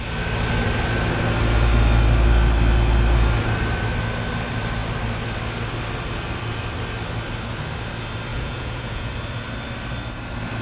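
2002 Lennox Merit 10 SEER 1.5-ton heat pump outdoor unit running in cooling mode: the compressor and condenser fan make a steady hum. About one and a half seconds in, a deeper low rumble swells for under two seconds, then the hum settles back to an even level.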